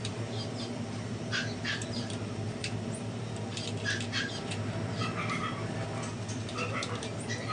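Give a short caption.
Scattered light metallic clicks and taps from a bicycle disc brake caliper and its bolts being handled and fitted to the front fork, over a steady low hum. Short high squeaks come now and then.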